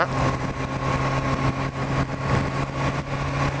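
Motorcycle engine running steadily at highway cruising speed, with wind and road noise on the microphone.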